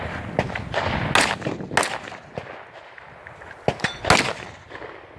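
Rifle shots on an IPSC stage: sharp cracks at about one and a half seconds, two seconds and, loudest, a little past four seconds, with fainter pops between. Footsteps on sandy ground come before the first shot.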